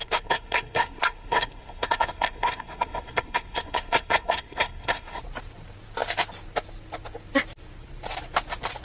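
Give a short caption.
Kitchen knife striking a plastic chopping board as vegetables are cut, in bursts of quick sharp taps with short pauses between them.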